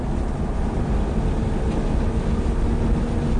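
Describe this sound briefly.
BMW E36 325i's 2.5-litre straight-six heard from inside the cabin under hard acceleration on track, its pitch climbing steadily.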